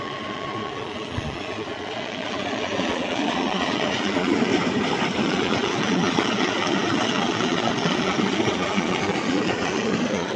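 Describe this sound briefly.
Tubewell running.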